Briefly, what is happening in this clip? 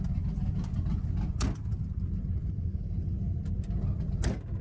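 Twin-turbocharged 383-cubic-inch stroker V8 of a 1955 Chevrolet 3100 pickup running steadily.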